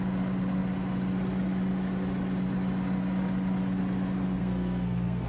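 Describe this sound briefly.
Tractor engine running steadily, heard from inside the cab.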